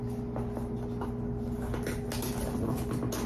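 Fingernails scratching and picking at the top edge of a cardboard box to open it. A run of small clicks and scrapes grows busier in the second half.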